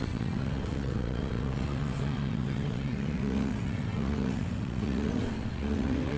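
ATV engine revving up and down repeatedly, its pitch rising and falling in several swells, most clearly in the second half.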